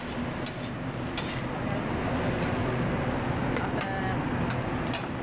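Food sizzling on a hibachi griddle, a steady hiss, with scattered sharp clinks of metal utensils.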